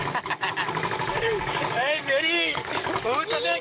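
People talking over the steady running of a vehicle's engine, with lively voices taking over about halfway through.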